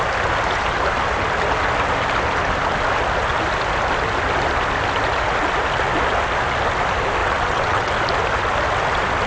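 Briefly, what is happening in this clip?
Shallow river flowing over a stony bed: a continuous, even rush and ripple of water.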